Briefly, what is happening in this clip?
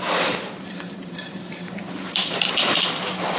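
Shih Tzu puppy eating dry kibble off a plastic placemat: small hard clicks and light rattling of kibble.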